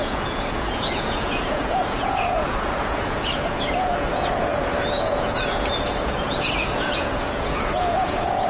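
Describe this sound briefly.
Birds calling.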